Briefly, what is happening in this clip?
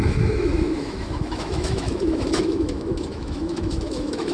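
A flock of domestic pigeons cooing on and off throughout.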